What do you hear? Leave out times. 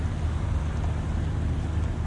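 Diesel engine of a passing inland cargo barge: a steady low drone.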